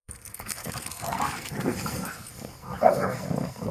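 Dogs growling and grunting in short, irregular bursts as they play-wrestle, loudest about three seconds in.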